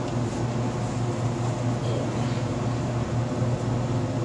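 Steady low mechanical hum of a running machine.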